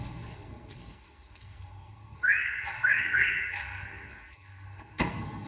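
A car door shuts with a thud, followed by a low steady hum. About two seconds in come three short high squeals in quick succession, and another thud like a second car door closing comes near the end.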